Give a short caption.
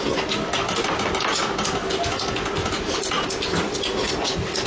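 Chopsticks and a spoon clinking against plates and a glass during a meal, many short sharp clicks and knocks at irregular intervals, over a faint steady hum.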